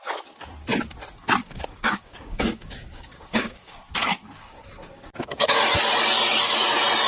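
Repeated short scraping strokes as wet concrete is smoothed around a metal post base. About three-quarters of the way in, an electric drill starts, running steadily and loudly as it bores a large round hole into a timber beam.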